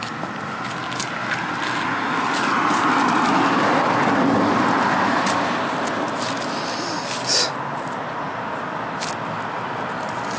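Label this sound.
car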